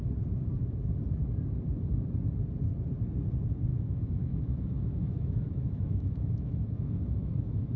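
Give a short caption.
Cabin noise of a jet airliner on its takeoff run: the engines at takeoff power and the runway roll make a steady, loud, low rumble.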